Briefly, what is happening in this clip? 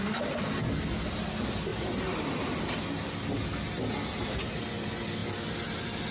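NPC injection molding machine with in-mold labelling system running as it turns out printed plastic cups: a steady mechanical hiss and hum.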